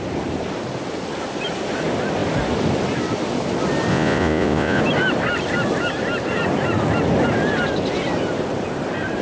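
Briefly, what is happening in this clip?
Surf and wind rushing steadily, swelling and ebbing like waves.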